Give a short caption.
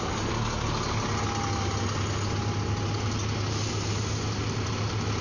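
Double-decker bus's diesel engine running as it draws up close and stands at the stop.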